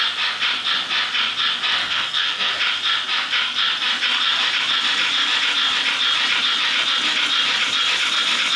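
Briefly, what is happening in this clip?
Sound decoder of an HO-scale DRG Class 44 steam locomotive model playing steam exhaust chuffs through its small speaker as the model pulls away.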